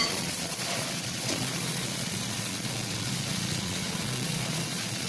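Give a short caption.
Drops of besan batter sizzling steadily as they fry and puff up in hot oil, a test showing the oil is hot enough for frying boondi.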